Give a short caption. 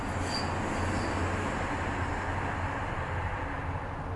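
Simson S51's 50 cc two-stroke single-cylinder engine running steadily while the bike stands.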